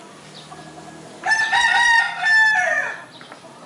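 A rooster crowing once, a call of about a second and a half starting about one and a half seconds in, over a low steady outdoor background.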